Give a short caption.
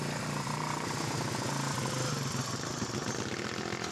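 Single-cylinder four-stroke quad (ATV) engines revving up and down as they work through deep mud in reverse.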